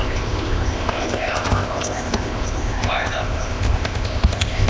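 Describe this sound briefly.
A football being kicked on an artificial-turf pitch: a few sharp thuds.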